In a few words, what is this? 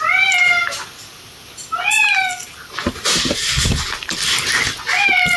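cat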